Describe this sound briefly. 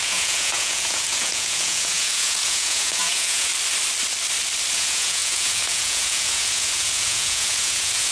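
Chicken drumsticks sizzling on a hot cast-iron cauldron-lid griddle, with scattered small clicks and pops as metal tongs turn the pieces.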